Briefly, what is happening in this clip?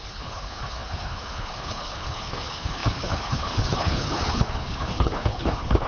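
Steam locomotive approaching with a hiss of steam that grows louder.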